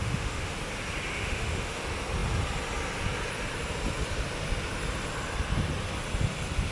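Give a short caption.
Airbus A320 jet engines running as the airliner moves along the runway: a steady rushing roar with irregular low rumbling underneath.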